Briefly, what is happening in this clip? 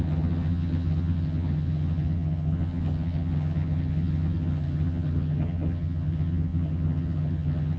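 Steady low rumble of a vehicle in motion, heard from a camera mounted on it: wind and road noise running on with no breaks.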